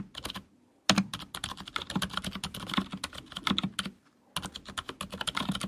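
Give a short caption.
Fast, continuous typing on a 60% mechanical keyboard fitted with Gazzew Boba U4 62g silent tactile switches (Krytox 205g0 lubed and filmed), a brass plate in a plastic case, and GMK keycaps. The keystrokes run in a dense stream broken by a few brief pauses.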